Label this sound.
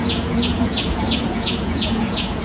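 bird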